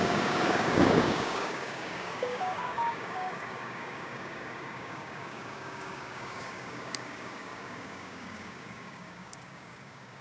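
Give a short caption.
Ferrari California's V8 pulling away under hard acceleration.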